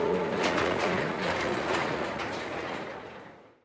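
Garage door rolling along its metal tracks: a rattling clatter of rollers that fades out near the end.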